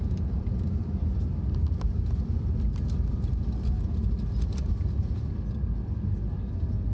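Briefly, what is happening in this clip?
Airbus A320 cabin noise through landing: a steady rush of airflow and engines.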